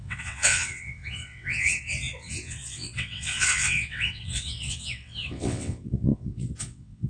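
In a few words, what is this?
sword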